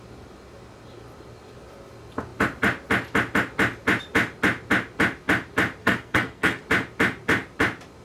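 A quick, even run of about twenty light metallic taps, roughly four a second for about five seconds, starting about two seconds in: a screwdriver tapping a heat-expanded brass pulley down onto the steel shaft of a small replacement cassette-deck motor.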